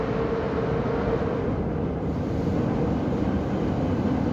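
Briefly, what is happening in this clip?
The traction motors of an 81-717.5A/714.5A metro train whine as it accelerates.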